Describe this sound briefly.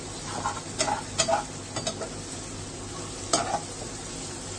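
Sliced onions and garlic sizzling in oil in a kadai, with a steel slotted spatula scraping and clinking against the pan in bursts of stirring.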